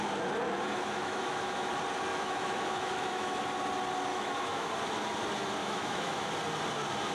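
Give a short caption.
Poreba TR135 heavy lathe running, its spindle turning slowly at 15 RPM: a steady hum from the electric drive motor and headstock gearbox.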